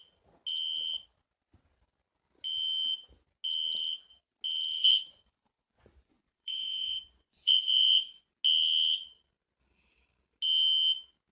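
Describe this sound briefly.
Fire alarm sounding the temporal-three evacuation pattern.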